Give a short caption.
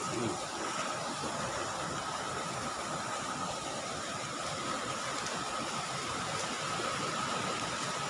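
Steady rushing of a flooded, muddy river, with a thin steady high tone over the noise.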